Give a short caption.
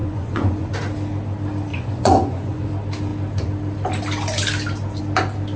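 Water splashing now and then.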